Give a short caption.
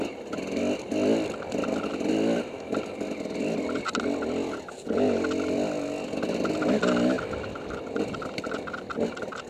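Dirt bike engine revving up and easing off again and again in short surges of throttle as the bike is ridden over rough ground, with scattered knocks and rattles.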